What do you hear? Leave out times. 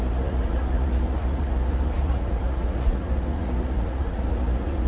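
Onboard sound in the vestibule of a JR 475 series express-type EMU motor car: a steady low rumble with a constant hum, and a few light clicks.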